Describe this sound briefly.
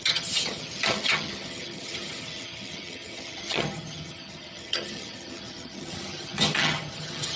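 Sheet-steel cabinet and screwdriver knocking and clanking as a caster wheel is screwed onto the cabinet: about ten sharp, separate knocks spread out.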